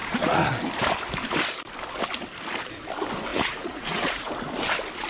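Irregular splashing and rustling while a hooked salmon is reeled in to the riverbank.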